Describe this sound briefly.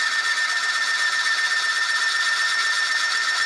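A few clicks as the oil-film testing machine is set up.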